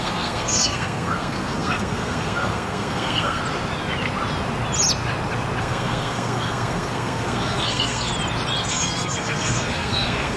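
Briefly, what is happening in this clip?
Outdoor woodland ambience: a steady background hiss with many small birds chirping, short high calls scattered all through.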